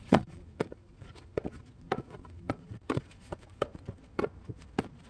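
Split firewood logs tossed one after another onto a pile, landing with sharp wooden knocks about twice a second, the first the loudest.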